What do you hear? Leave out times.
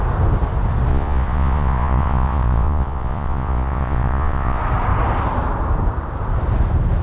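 Wind buffeting the microphone of a GoPro action camera on a moving bicycle: a steady low rumble.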